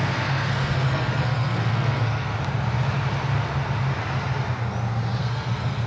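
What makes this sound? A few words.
tank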